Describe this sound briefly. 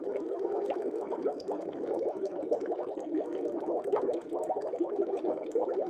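Air bubbles streaming steadily through aquarium water: a continuous, rapid crackle of many small bubble pops, fairly low-pitched, with no let-up.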